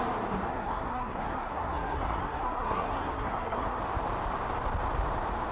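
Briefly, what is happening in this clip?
Cars at speed in a road tunnel: steady engine and tyre noise with a low rumble, with a red Ferrari 458's V8 running alongside.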